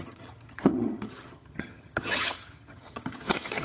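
A shrink-wrapped cardboard trading-card box being handled on a tabletop, with rubbing and scraping, a sharp knock about a second in, and a longer rasp around two seconds in.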